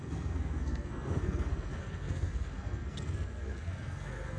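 Low rumble of motor traffic on the street, with one sharp tap about three seconds in.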